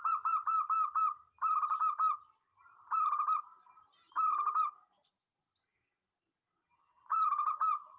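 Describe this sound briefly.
Zebra dove (perkutut) singing.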